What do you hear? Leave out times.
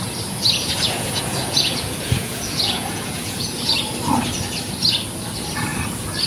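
Small birds chirping over and over against a steady high insect drone.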